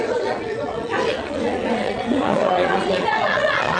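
Busy restaurant chatter: many voices talking over one another at once, steady throughout.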